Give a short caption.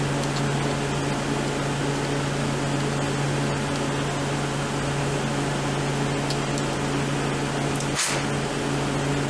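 A steady low mechanical hum throughout.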